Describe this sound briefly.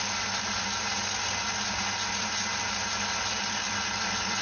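Old metal lathe running steadily while a boring bar bores out a workpiece held in the chuck, to seat a bearing.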